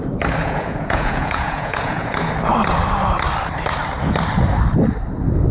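A run of sharp clicks, about two a second, that stop about four and a half seconds in, over a low rumble of wind on the microphone.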